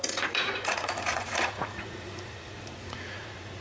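Small hard plastic and metal lens-kit clips clicking and clattering as they are picked up and handled, several quick clicks over the first two seconds, then quieter handling with a low steady hum underneath.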